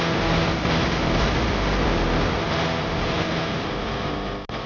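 Electric motor and geared drivetrain of an RC scale crawler whirring steadily as it crawls over rock, with a brief break near the end.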